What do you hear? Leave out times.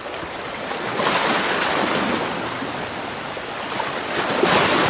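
Ocean waves washing in.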